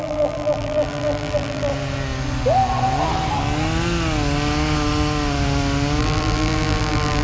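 A sustained buzzing, machine-like drone held at a steady pitch, over a low hum. Its pitch jumps up briefly about two and a half seconds in and wavers a little just after.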